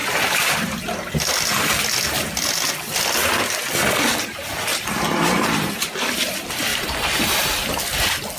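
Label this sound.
elephant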